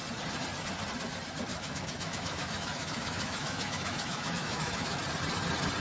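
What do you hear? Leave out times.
Double-layer grain destoner running: a steady, fast mechanical rattle of its vibrating screen decks and drive as grain runs through the machine.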